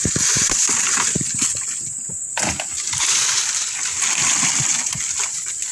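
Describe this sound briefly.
Dry branches and leaves rustling and crackling as brush is pulled and cleared by hand, in uneven swells.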